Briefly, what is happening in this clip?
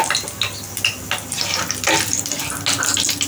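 Whole spices (bay leaves, dried chillies, fenugreek, cumin, coriander and carom seeds) crackling and sizzling in hot oil in a kadhai while a wooden spoon stirs and scrapes them: the tempering (tadka) stage.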